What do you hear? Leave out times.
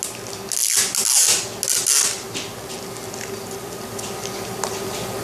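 Plastic shrink-wrap on a LOL Surprise ball being torn and peeled off by hand.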